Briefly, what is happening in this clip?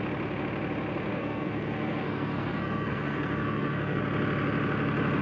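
Massey Ferguson 260 tractor's diesel engine running steadily while driving a tubewell pump.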